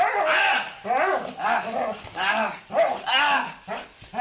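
Belgian Malinois barking repeatedly during bite-sleeve protection work, a string of about five loud barks roughly a second apart.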